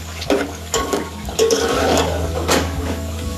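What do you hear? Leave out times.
Sliced onions sizzling in hot oil in an aluminium pot, with a steel ladle scraping and knocking against the pot at each stirring stroke.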